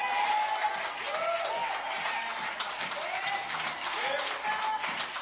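Church congregation clapping and calling out in praise: steady applause with several short shouted calls over it.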